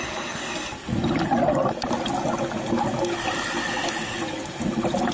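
Rushing, bubbling water noise, uneven in strength, with a surge about a second in.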